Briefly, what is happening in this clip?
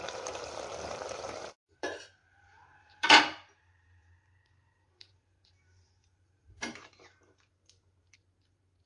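Metal lid clanking on a clay cooking pot.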